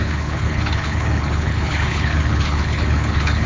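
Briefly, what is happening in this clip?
Engine of the vehicle carrying the camera, running steadily while on the move.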